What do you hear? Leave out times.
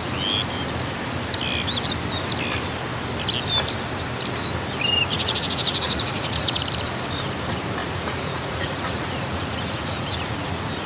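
Small birds chirping and singing over a steady outdoor background hiss.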